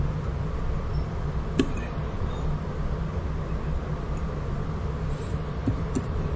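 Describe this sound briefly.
A few scattered computer keyboard keystrokes.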